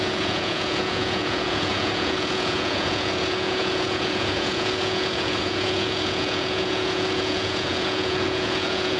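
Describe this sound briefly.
Steady drone of heavy machinery running, with one constant hum held at the same pitch throughout and no revving or knocks.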